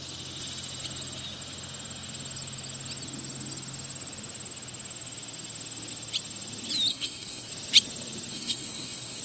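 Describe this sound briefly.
Steady chorus of field insects, a thin high-pitched buzzing hum.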